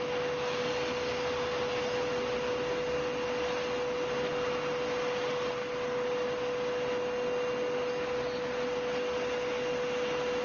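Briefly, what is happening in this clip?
SS8 electric locomotive standing with its cooling blowers running: a steady, loud fan drone carrying a constant mid-pitched whine.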